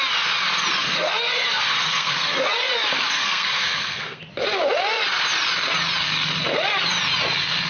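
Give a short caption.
Bosch electric drill boring small screw holes into the wooden body of a hand plane, its motor speed sweeping up and down again and again.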